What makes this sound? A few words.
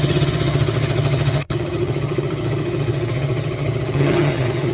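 motorcycle engine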